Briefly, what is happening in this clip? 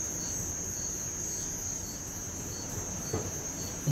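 Crickets.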